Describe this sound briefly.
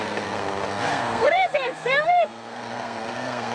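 Small two-stroke nitro glow engine of an RC buggy running and revving, its high, buzzy pitch climbing and falling in repeated runs with a few short breaks.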